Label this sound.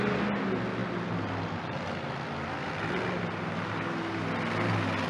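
monster truck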